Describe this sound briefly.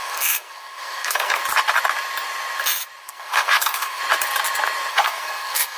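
Steel being worked by hand: clinks, knocks and scrapes as a bent steel bar levers a rolled steel ring flush against its plates.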